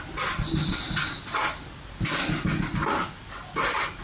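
Pen writing on paper: a series of short, faint strokes as letters are written out.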